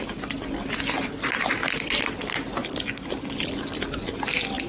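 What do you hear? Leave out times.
Close-miked chewing and biting of crusty cheese pizza: irregular crunches and wet mouth clicks.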